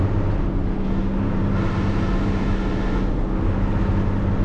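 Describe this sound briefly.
Non-AC intercity bus under way on the road: a steady engine drone with constant road and wind noise.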